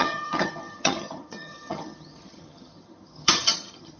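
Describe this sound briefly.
A metal spatula clinking and scraping against a thin steel kadai while stirring wet masala.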